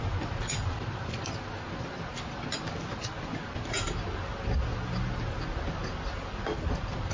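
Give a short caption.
Eating sounds of a hand-eaten fish meal: lip smacks and chewing clicks, with fingers ticking against the plate and a glass sauce bowl. About half a dozen sharp clicks come at irregular intervals.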